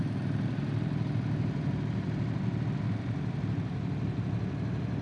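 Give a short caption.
A small cart's engine running steadily.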